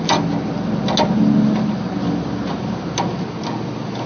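Metal brake parts of a Craftsman lawn tractor clicking and clinking as they are fitted by hand onto the transaxle. There are three sharp clicks: the loudest under half a second in, one about a second later, and a lighter one near the end.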